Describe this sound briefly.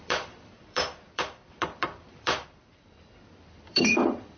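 Sharp metal knocks and clinks from a mill's machine vise worked by hand, with aluminium blocks being set down on parallels in its jaws.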